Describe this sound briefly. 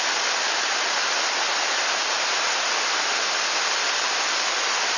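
Steady rush of wind over an onboard camera riding on a large RC Vickers VC10 model in flight, mixed with the noise of its four Wren Super Sport micro gas turbines.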